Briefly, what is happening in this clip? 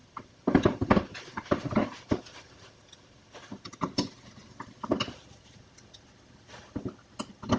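Scattered small clicks, taps and rustles of hand work on a Honda distributor: the top dead center and crankshaft position sensors being set into the aluminium housing and screwed down with a small screwdriver.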